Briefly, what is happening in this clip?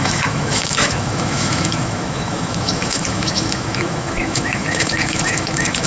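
Scattered sharp clicks and light taps as a small chub is handled and unhooked by hand.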